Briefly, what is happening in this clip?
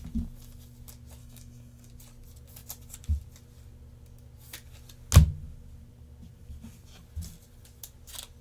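Trading cards being slid into rigid plastic top loaders and handled on a table: scattered soft clicks, scrapes and taps.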